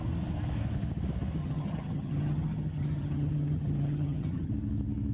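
Classic sports car engines running at low revs as the cars drive slowly past: a Triumph TR3 roadster, then a Jaguar XK fixed-head coupé. The engine note is steady, and a different note takes over about two and a half seconds in.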